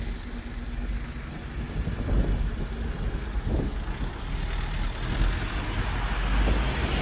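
Road traffic: a car pulling away and driving over the level crossing as the barriers lift, engine and tyres rising in level as it passes close, over a steady low rumble.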